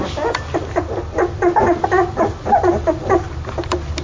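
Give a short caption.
Young red standard Poodle puppies squeaking and whimpering: many short, high cries one after another.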